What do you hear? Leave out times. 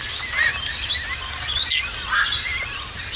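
Black-crowned night heron calls: many short, harsh calls in quick succession.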